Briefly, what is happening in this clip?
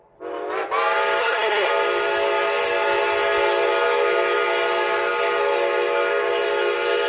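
Shay steam locomotive's chime whistle: a fading echo of a short toot.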